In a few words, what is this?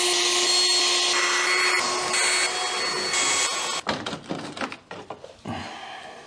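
cordless drill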